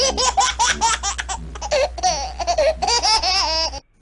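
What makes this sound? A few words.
laughter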